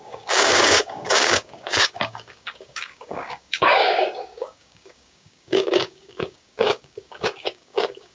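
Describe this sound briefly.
A person slurping instant ramen noodles in several long, loud pulls.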